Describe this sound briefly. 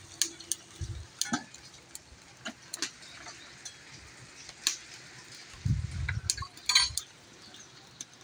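Clay pots, a clay lid and utensils clinking and knocking in scattered sharp clicks.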